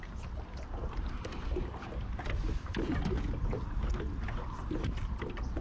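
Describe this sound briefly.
Ambient sound aboard a small aluminium fishing boat: a low rumble of wind and water, with scattered light clicks and knocks.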